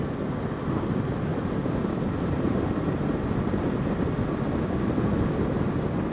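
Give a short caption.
Motorcycle at road speed: a steady rush of wind, engine and road noise.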